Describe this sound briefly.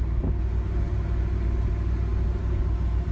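A yacht's engine running steadily under way, a loud, even, low drone.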